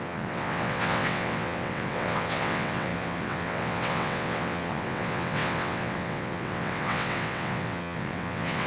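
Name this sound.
swimming splashes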